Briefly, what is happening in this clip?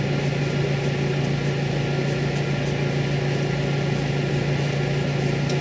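Steady low hum with a faint even hiss: room tone. The hand-turned drill bit in the aluminium makes no distinct sound.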